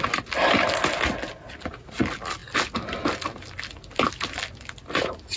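Scissors snipping through a crumpled plastic bag stiff with cured epoxy, the plastic crinkling, then a series of sharp clicks. Near the end comes a louder sharp knock as the scissors are set down on a table.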